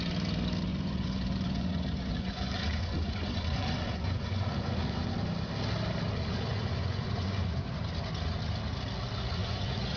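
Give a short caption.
Off-road Jeep and truck engines revving in a mud pit.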